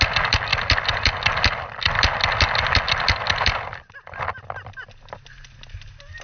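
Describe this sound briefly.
Paintball fire.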